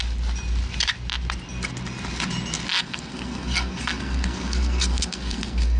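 Black plastic bubble-wrap packaging pulled open and crumpled by hand: irregular crinkling with sharp crackles, over a low rumble.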